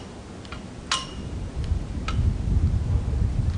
Niedertiefenbach, Beselich - flag
quite village, winter night, a flag in the low wind
(Sony PCM D50)
Beselich, Germany, 19 December 2012